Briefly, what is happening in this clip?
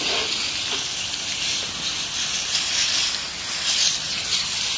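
Water from a garden hose spray nozzle blasting onto a 5.3 V8 engine block: a steady hiss with splashing that shifts in strength as the spray moves over the engine, rinsing off oven-cleaner degreaser.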